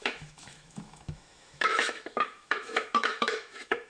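Wooden spoon scraping and knocking inside a plastic food processor bowl as minced abalone is emptied into a ceramic dish: a run of sharp clacks and scrapes, coming thicker in the second half.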